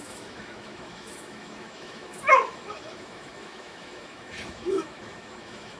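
A short, high yelp that drops quickly in pitch about two and a half seconds in, and a shorter, lower yelp near the end, over a steady background hiss.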